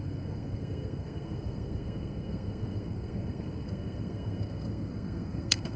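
Car driving, heard from inside the cabin: a steady low rumble of engine and road noise. A few light clicks near the start and one sharper click near the end.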